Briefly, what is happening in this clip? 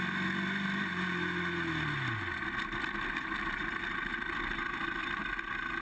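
Polaris Outlaw 525 quad's KTM single-cylinder four-stroke engine running on the move, its pitch rising and falling with the throttle.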